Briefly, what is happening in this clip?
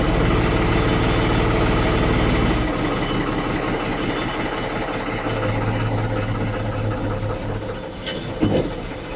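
Ford 550 backhoe's diesel engine running just after start-up, its note shifting a few times.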